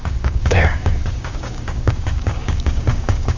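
Bristle paint brush tapped repeatedly against a wet oil-painted canvas to lay in grass, a run of quick light taps about five a second, with a soft breath about half a second in.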